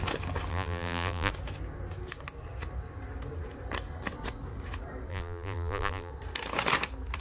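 Paper being handled: rustling, crinkling and small sharp crackles as a paper slip is unfolded and folded, with a louder crumpling swish about half a second in and again near the end.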